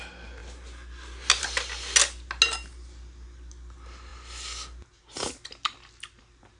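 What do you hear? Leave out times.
Close-up eating sounds: a man chewing food, with scattered clicks and scrapes of chopsticks and utensils against bowls and plastic containers.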